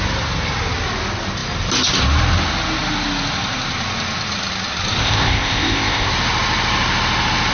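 Tractor's diesel engine running as it manoeuvres a trolley loaded with sand, revving up briefly twice. A sharp knock comes about one and a half seconds in.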